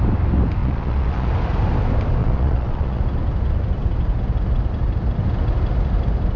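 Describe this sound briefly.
Yamaha NMAX scooter riding in road traffic: its single-cylinder engine runs steadily under heavy wind rush on the camera's microphone.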